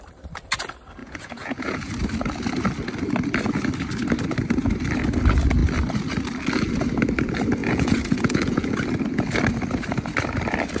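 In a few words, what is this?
ice skates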